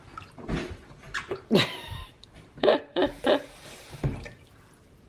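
A baby's excited squeals and short babbling cries, one sliding down in pitch, while water runs from the kitchen faucet into the sink.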